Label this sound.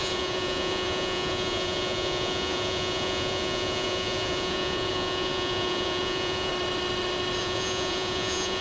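belt grinder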